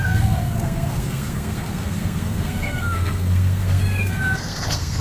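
Kitten meowing about four times, thin high cries that slide down in pitch, over a steady low hum.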